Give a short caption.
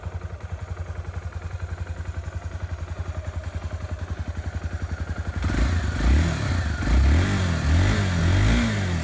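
Honda XR250 Tornado's single-cylinder four-valve engine idling steadily.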